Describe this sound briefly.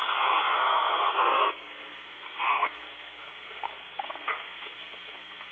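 Barn owls hissing in their nest cavity.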